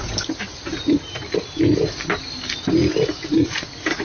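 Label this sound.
animal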